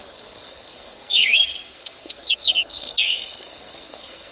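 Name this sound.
bird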